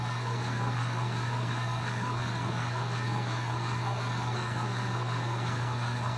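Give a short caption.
Drill press running steadily with a large boring bit cutting into a log, a constant motor hum.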